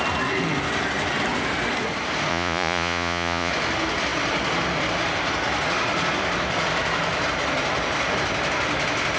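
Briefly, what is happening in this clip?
Steel roller coaster train running along its track, a steady rattling rumble of wheels on rails, with fairground crowd voices mixed in.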